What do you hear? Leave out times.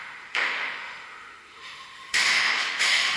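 Barbell loaded with rubber bumper plates dropped from overhead after a jerk and hitting the lifting platform: several sudden loud bangs, each fading out in the echo of a large room.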